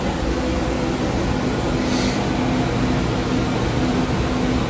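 Pit Boss vertical pellet smoker running, its fan giving a steady hum with a low drone underneath. A brief hiss about two seconds in.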